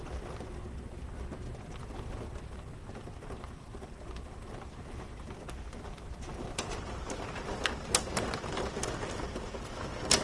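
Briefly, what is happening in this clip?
Heavy rain pouring down with hail mixed in, the pellets striking in sharp ticks over the steady hiss.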